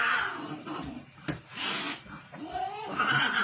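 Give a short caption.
Cat hissing and growling at a dog in repeated bursts, ending with a drawn-out yowl.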